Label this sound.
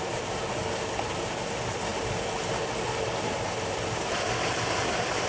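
kea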